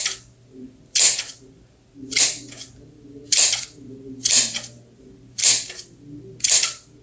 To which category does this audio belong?
Sound effects > Objects / House appliances